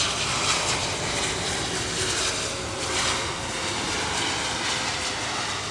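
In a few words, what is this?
jet airliner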